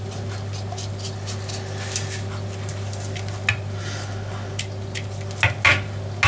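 A spatula scraping ground hazelnuts out of a plastic chopper bowl into a dish, with light scraping and then a few sharp knocks near the end, the loudest sounds, as the bowl and spatula are tapped to shake the nuts out.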